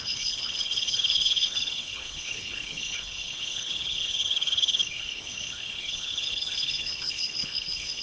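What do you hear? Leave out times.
Night insects chirping in a steady chorus of repeated high trills.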